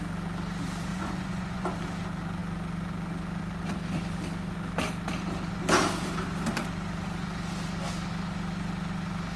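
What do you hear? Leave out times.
Forklift engine idling steadily under a raised work platform, with a handful of short, sharp knocks scattered through.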